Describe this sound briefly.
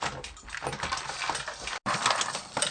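Rotating bowl feeders for 9mm reloading clattering steadily as they sort and tumble coated bullets and brass cases: a dense, continuous rattle of many small clicks of plastic and metal pieces.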